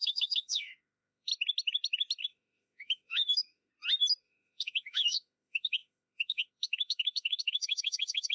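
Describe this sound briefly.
European goldfinch singing.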